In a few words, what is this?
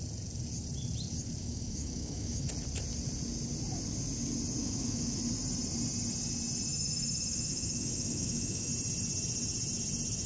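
insects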